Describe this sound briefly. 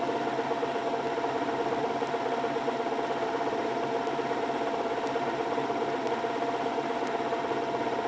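A small machine running with a steady whirring hum that holds a few fixed tones and does not change.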